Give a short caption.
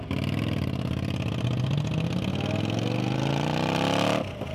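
Suzuki TL1000R V-twin motorcycle accelerating hard through the gears, heard from a following car: the engine note rises in pitch and drops back at each shift, again and again.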